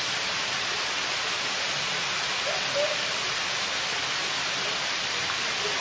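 Steady, even rushing noise with no distinct events, and a faint short pitched sound about two and a half seconds in.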